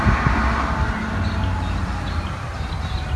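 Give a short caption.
Garbage truck's diesel engine pulling away.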